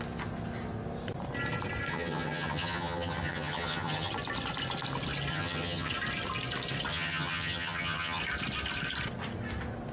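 A stream of liquid pouring into a steel wok and splashing on the metal, starting about one and a half seconds in and stopping near the end.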